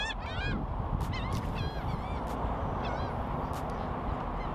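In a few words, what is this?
bird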